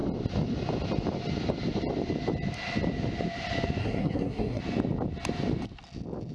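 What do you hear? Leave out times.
A Renfe Talgo train passing close by at speed.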